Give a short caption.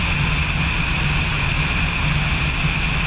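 Engine and propeller of a single-engine light aircraft running steadily in flight, heard from a camera mounted on the airframe.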